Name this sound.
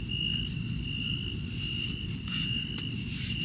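cricket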